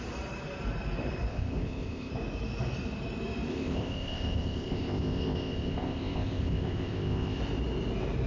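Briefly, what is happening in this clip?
New York City subway M train of stainless-steel cars pulling out along the platform and gathering speed: a steady rumble of wheels on rails that grows slowly louder.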